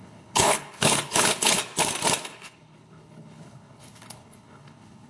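Impact wrench hammering on the front pulley (variator) nut of a Honda Air Blade scooter's belt drive, in about five short rattling bursts over two seconds, then stopping.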